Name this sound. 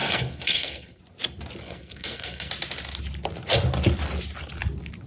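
slime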